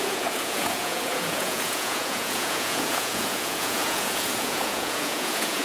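Swimmers splashing as they swim front crawl in an indoor pool, a steady wash of water noise.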